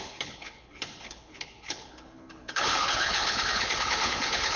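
Toyota AE86's engine on Keihin FCR flat-slide carburettors being cranked over with a few sharp knocks, then catching about three seconds in on its first start after the carb swap and running loud and steady.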